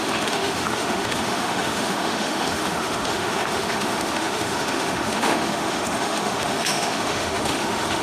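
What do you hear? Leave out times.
Pot of beef pochero simmering on the stove, its broth bubbling with a steady water-like sound.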